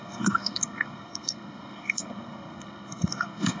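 Keystrokes on a computer keyboard while code is typed: a sparse handful of faint clicks spread over a few seconds, with a quick cluster of several near the end.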